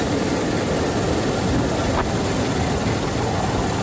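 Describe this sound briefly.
Miniature railway locomotive running along the track, a steady loud running noise heard from the cab.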